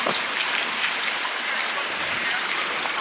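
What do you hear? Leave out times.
Steady outdoor background hiss at a moderate level.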